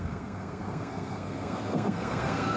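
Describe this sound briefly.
Articulated low-floor electric tram rolling past close by on a curve, its wheels running over the rails with a steady rumble. A thin whine rises in as it passes and fades away.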